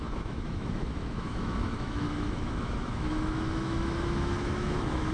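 KTM 890 Duke R's parallel-twin engine accelerating hard at motorway speed, its tone rising slowly, under loud, steady wind noise on the microphone.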